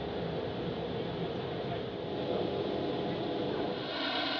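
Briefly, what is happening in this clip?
Airbus A400M Atlas's Europrop TP400-D6 turboprop engines running on the ground.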